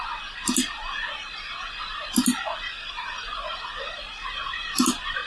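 Four sharp clicks of a computer mouse button, spread a second or more apart, over faint room hiss.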